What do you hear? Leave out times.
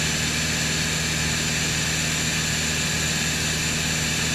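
Light single-engine propeller plane heard from inside the cabin: the piston engine and propeller drone steadily in cruise.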